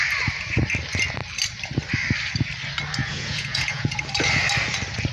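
Cattle and water buffaloes feeding at a trough of chopped fodder: irregular crunching, chomping and rustling of fodder as they eat.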